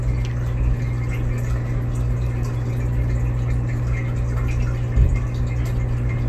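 Aquarium air stone bubbling: small drip-like pops of bubbles breaking at the water surface over a steady low hum. A soft knock about five seconds in.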